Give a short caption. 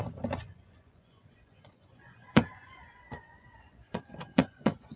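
A screwdriver taking out the mounting screws of a circuit board on an LED TV's metal back chassis. It gives scattered sharp metallic clicks and clinks.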